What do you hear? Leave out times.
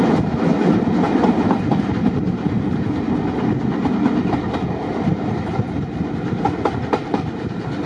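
Railway carriage running along the track.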